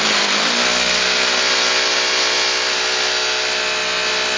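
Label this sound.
power drill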